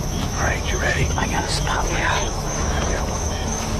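Night insects calling in a steady, high-pitched, unbroken chorus, with quiet whispered voices over it in the first half.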